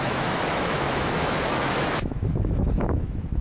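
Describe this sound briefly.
Steady rushing of wind and the ship's churning wake water at sea.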